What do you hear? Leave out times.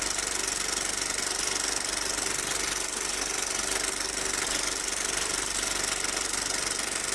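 A steady mechanical drone, like an engine running, with a few constant tones in it and no change in level.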